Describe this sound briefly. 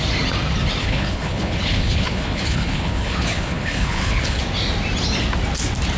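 Outdoor ambience: birds chirping now and then over a steady low rumble, with a few sharp clicks.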